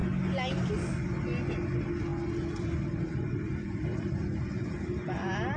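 Steady low road and engine rumble heard inside a moving car's cabin, with a constant low hum running under it.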